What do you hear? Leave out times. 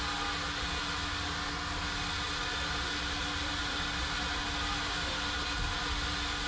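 Coin-operated car wash vacuum running steadily: a constant rushing drone with a steady hum.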